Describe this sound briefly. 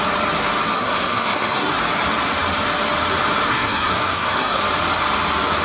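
BISSELL SpotClean Pet Pro portable carpet cleaner running steadily, its motor sucking air and water through the hand tool as it is worked over a rug, with a thin high whine over the rush of suction. A low rumble comes and goes as the tool moves.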